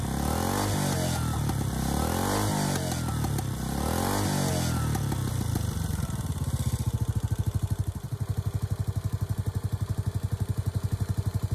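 Yamaha SR400's air-cooled single-cylinder four-stroke engine, heard through a megaphone slip-on silencer, is blipped several times with quick rises and falls in revs. About five and a half seconds in it settles to idle, each exhaust beat separately heard.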